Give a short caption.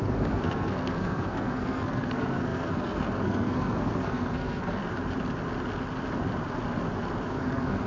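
Car driving on a wet road, heard from inside the cabin.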